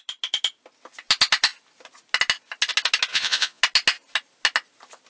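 Mallet striking the wooden leg frame of an antique workbench to knock its joints apart, in quick runs of sharp blows with short pauses between the runs.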